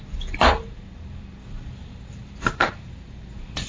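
Hands working a squeeze glue bottle on paper at a tabletop, making small sharp clicks and taps: one loud tap about half a second in, a quick pair near three seconds and a softer one near the end.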